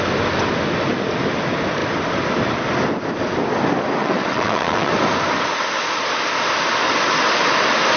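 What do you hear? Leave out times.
Semi-truck diesel engines running, heard as a loud, steady din with no distinct engine beat.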